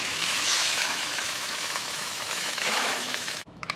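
Monkfish fillet sizzling on a hot griddle pan as a metal spatula lifts it off. The sizzle cuts off abruptly near the end, followed by a few faint clicks.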